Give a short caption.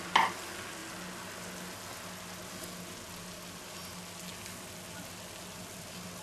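Metal spoon scooping minced-meat filling out of a frying pan and dropping it onto a tortilla: a few sharp clinks and knocks of the spoon on the pan.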